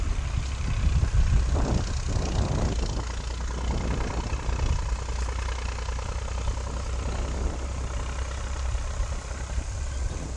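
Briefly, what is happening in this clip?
Riding a bicycle on an asphalt lane: wind buffeting the microphone and the tyres rumbling on the road, a steady low rumble that swells and bumps unevenly.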